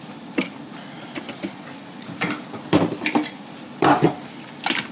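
Kitchen utensils and containers clinking and knocking around a cooking appliance's jug: a scattering of short clicks and knocks, the loudest about four seconds in.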